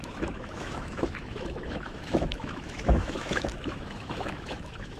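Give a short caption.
Lake water splashing and slapping against the bow of a moving kayak in a light chop, in irregular bursts, with wind buffeting the microphone.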